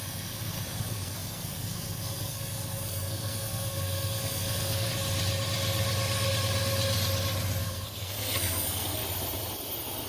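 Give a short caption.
A loaded iron-ore train passing at speed.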